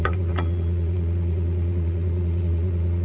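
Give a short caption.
Steady engine drone and hydraulic whine of the power supply driving a Pipe Ram hydraulic pipe-pushing drill.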